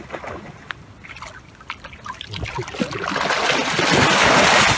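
Water splashing and streaming as a cast net is hauled in through shallow water onto the bank. It starts about three seconds in, after a few light knocks, and grows louder toward the end.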